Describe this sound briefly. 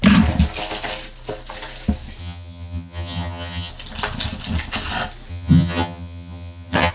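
Sports card packs and wrappers being handled and torn open on a table: crinkling and rustling, with several dull knocks.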